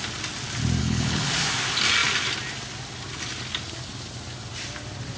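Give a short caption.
Dump truck's diesel engine running while its raised bed tips out a load of gravel.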